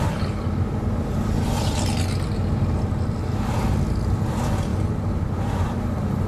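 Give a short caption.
Steady low engine and road rumble of a moving car, heard from inside it.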